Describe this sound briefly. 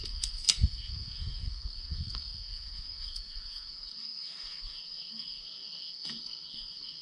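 Insect chorus: one steady, high-pitched continuous drone.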